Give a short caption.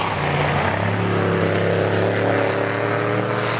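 Supercharged race-boat engines running hard as two displacement-class powerboats race past, the engine note rising and falling as they accelerate and turn around the buoys.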